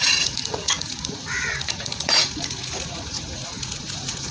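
Flatbread cooking on a hot iron tawa over a wood fire, with light sizzling and small crackles. A crow caws once about one and a half seconds in, and a single sharp knock, the loudest sound, comes a little past halfway.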